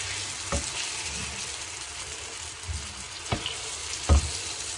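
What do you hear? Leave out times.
Samosas shallow-frying in hot oil in a frying pan, a steady sizzle, with several short knocks of a metal slotted skimmer and the pan.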